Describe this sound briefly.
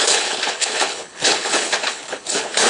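Flooring underlayment sheet crinkling and rustling as it is handled and spread over the floor, full of small crackles.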